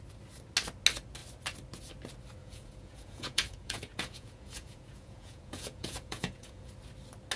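A tarot deck being shuffled by hand: faint, irregular clicks and rustles of the cards.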